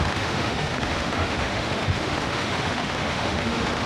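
Heavy rain falling on wet stone paving and garden lawns, a steady even hiss.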